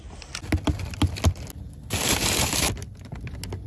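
Handling noise on the phone's microphone: a few sharp knocks and taps, then a rustle about two seconds in, followed by faint small clicks.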